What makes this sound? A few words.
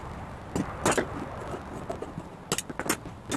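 scissors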